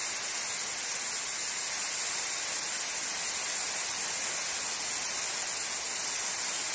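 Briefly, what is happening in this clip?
Steady heavy rain, an even unbroken hiss.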